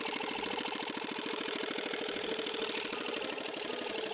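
Small outboard motor running steadily at low trolling speed, a fast even putter that is loudest for most of the stretch and eases a little near the end.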